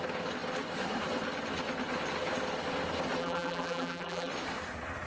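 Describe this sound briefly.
Portable drum concrete mixer with a small engine, running steadily and churning its load: a loud, constant noisy hum.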